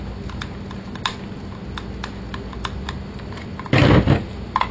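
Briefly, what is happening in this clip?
Plastic clicks and knocks from a Thermacell mosquito repeller being screwed together and handled.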